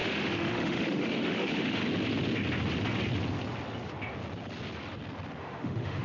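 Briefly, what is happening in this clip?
Artillery shell explosion.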